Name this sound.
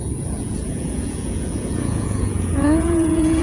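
cat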